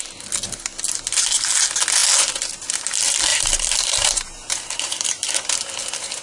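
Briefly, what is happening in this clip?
Foil wrapper of a trading-card pack being torn open and crinkled.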